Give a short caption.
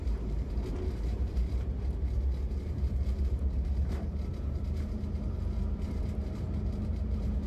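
V/Line N class diesel-electric locomotive running at speed.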